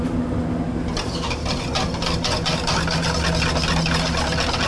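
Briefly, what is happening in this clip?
Wire whisk beating heavy cream in a stainless steel mixing bowl.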